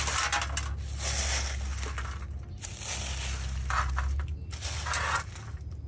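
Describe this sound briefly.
A broom sweeping fallen flower petals and grit across a gravel-surfaced path into a dustpan.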